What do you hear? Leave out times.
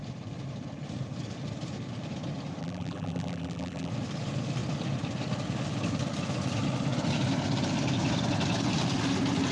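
Small engine of a fenugreek-cutting machine running steadily as the machine comes across the field, growing louder throughout.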